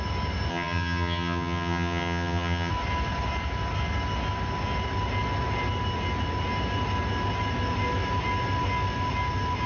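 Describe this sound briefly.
Sri Lanka Railways M11 diesel locomotive passing at slow speed, its engine giving a heavy, pulsing low throb.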